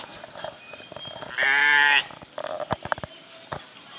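A sheep bleats once, a single loud quavering call about one and a half seconds in. A few short sharp knocks follow from the penned flock.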